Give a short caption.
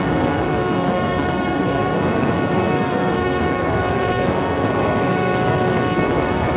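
Parrot Disco fixed-wing drone's electric motor and propeller running flat out, recorded on board. It gives a steady buzzing whine that does not change in pitch, over a steady rush of air.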